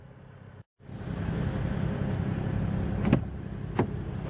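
Car door being opened: two sharp latch clicks about three and four seconds in, over the steady low hum of the BMW 335i's turbocharged straight-six idling.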